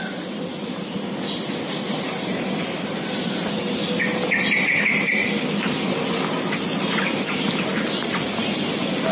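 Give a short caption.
A flock of yellow-vented bulbuls calling from a treetop.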